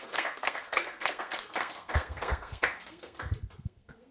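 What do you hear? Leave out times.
Small audience applauding.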